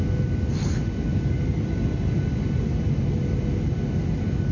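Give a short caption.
Cabin noise of a jet airliner on approach to land, heard from a window seat beside the wing engine.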